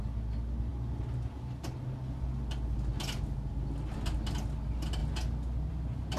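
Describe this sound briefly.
Inside a SOR NB city bus under way.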